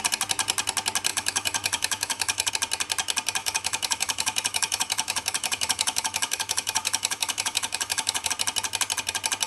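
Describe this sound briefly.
Small Stirling hot-air beam engine started by a flick of its flywheel: a few uneven clicks.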